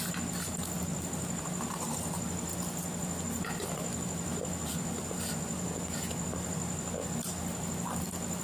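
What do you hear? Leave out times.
A person chewing food, with soft clicks and crunches at irregular intervals over a steady electrical hum and a faint high whine.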